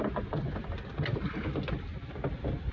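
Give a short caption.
Low steady rumble with a few short light knocks and splashes at the side of a moored boat.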